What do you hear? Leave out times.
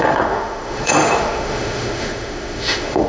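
Punch and small hammer on a steel bar.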